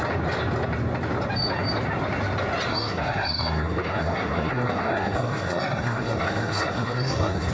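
Caterpillar 330 tracked excavator's diesel engine running steadily, with a continuous metallic rattling and clanking and a few brief high squeaks.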